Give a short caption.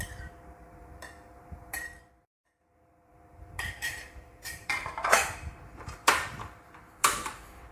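Metal spoon clinking and scraping against a ceramic plate and a nonstick frying pan as small portions of egg-and-porridge batter are spooned into the pan: irregular sharp clinks.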